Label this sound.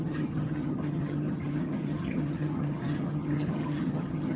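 washing machine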